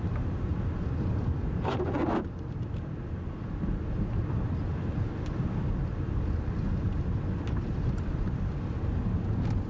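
Steady low rumble of a Ford car's engine and tyres heard from inside the cabin while it drives along at low speed. About one and a half seconds in there is one brief, louder noise lasting around half a second.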